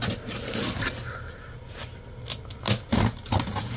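Handling noise: a few sharp clicks and knocks, several close together about three seconds in, with soft rustling and scraping in between.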